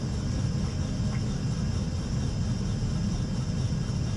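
Steady cockpit noise of an Airbus A320 on short final: an even, deep rumble of airflow and engines with a fainter hiss above it.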